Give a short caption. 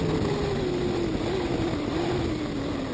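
1:10 scale RC car's motor and drivetrain, heard from a camera on the car, whining in pitch that falls as it slows.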